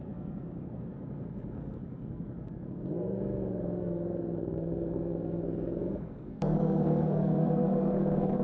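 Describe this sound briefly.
Sport motorcycle engine heard from on board while riding, held at steady revs in long stretches, with its pitch changing abruptly several times.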